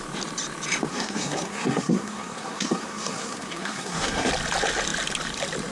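Water splashing and sloshing at a kayak's side as a hooked fish thrashes at the surface near a landing net, with scattered small knocks.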